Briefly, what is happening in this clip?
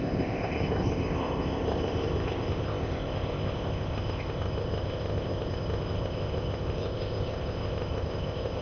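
Vehicle engine idling steadily with a low hum.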